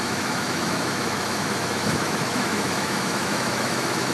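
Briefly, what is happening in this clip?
Water taxi's engine running steadily under way, with the wake churning and rushing behind the stern.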